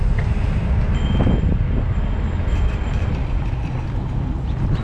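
Steady low rumble of wind on the camera's microphone and tyres rolling on pavement while riding an electric mountain bike.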